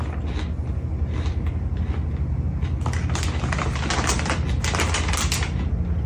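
Plastic snack bag of Snack Factory Pretzel Crisps crinkling and crackling as it is handled and pulled open, densest from about three to five and a half seconds in.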